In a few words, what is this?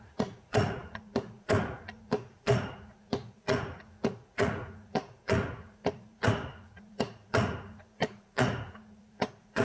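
hammer and punch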